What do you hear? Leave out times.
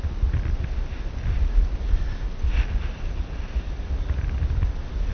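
Wind rumbling on a helmet camera's microphone, with scattered faint scuffs and clicks from a climber moving over limestone and handling quickdraws and rope.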